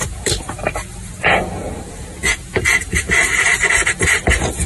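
Felt-tip permanent marker writing on paper laid on a clipboard: faint, scratchy strokes that start and stop with each letter, with short pauses between them.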